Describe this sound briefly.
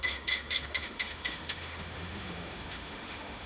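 Metal spatula scraping and tapping on a large flat iron griddle as egg mixture cooks with a sizzle.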